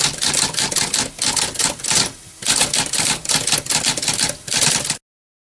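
Typewriter keys typing in a quick, uneven run of sharp clacks, about five a second. There is a brief pause around two and a half seconds in, then a louder strike, and the typing stops about five seconds in.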